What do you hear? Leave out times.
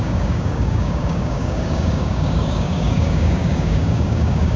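Steady city traffic noise.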